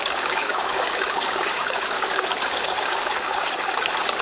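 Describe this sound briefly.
River water flowing and trickling steadily.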